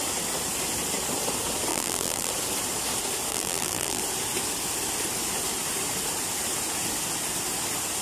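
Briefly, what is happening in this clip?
Small garden waterfall, several thin streams splashing into a shallow rock pool: a steady, even hiss of falling water.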